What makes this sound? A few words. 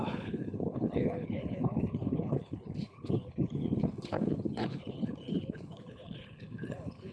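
handling noise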